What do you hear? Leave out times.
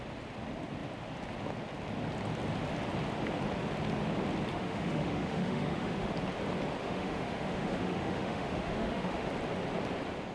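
Heavy rain pouring down.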